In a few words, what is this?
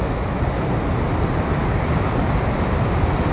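wind noise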